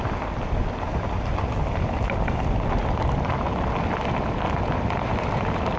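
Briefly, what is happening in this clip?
Car driving along a road, heard from a camera mounted outside the car: steady tyre noise on the pavement mixed with wind rushing over the microphone, growing slowly louder as the car gathers speed.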